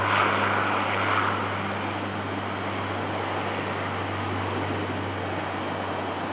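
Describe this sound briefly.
Jet airliner engines running, heard as a steady rushing noise across the airport.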